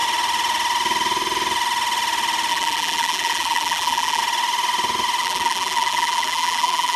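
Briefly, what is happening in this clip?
Small scroll saw running with a steady high-pitched whine as its blade cuts through a golf ball.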